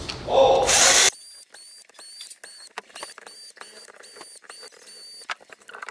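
Cordless drill/driver with a Torx T20 bit unscrewing the housing screws of a 12 V diaphragm sprayer pump: the drill runs loudly for under a second about half a second in, then gives a faint, even series of short high-pitched whirs, about two or three a second.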